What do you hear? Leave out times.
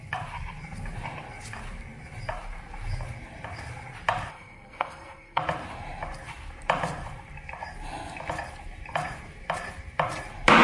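Hand-cranked polymer clay extruder being turned while braced against the table, forcing firm clay out through a heart-shaped disc.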